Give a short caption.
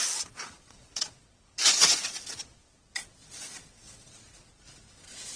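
Painted paper sheets rustling and sliding against each other as they are handled, in irregular scraping bursts.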